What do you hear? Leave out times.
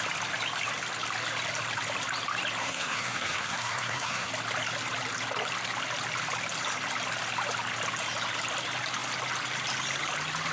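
Shallow creek trickling steadily over stones.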